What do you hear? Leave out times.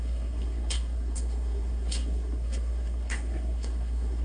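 A person chewing a mouthful of food: scattered irregular wet mouth clicks and smacks over a steady low hum.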